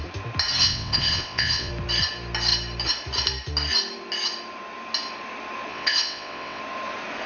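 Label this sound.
spoon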